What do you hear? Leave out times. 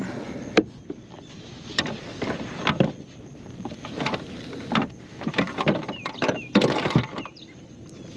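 Irregular knocks, clacks and rattles of fishing gear being moved around on a kayak's cramped deck.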